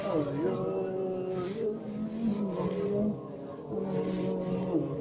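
Men's voices singing a wordless prayer tune in slow, long-held notes, the pitch dipping and sliding back up between notes.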